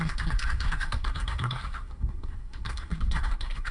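Computer keyboard being typed on in quick runs of keystrokes, entering digits into a number field, with a brief pause about two seconds in before the typing resumes.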